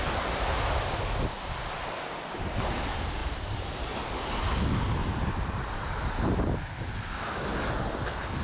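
Surf washing up the beach, swelling and easing wave by wave, with wind buffeting the microphone. The sound drops out for an instant near the end.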